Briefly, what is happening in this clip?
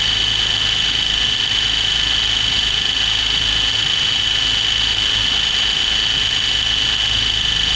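Align T-Rex 700E electric RC helicopter heard from its own onboard camera: a steady high-pitched whine from the motor and drivetrain over the rush of the rotor blades. The whine's pitch wavers slightly as it flies low over the ground.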